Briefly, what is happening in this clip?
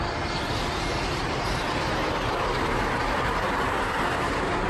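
Steady outdoor street noise, with a vehicle passing.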